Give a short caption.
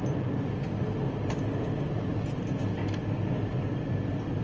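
Hands handling thin insulated wires and small parts on a workbench.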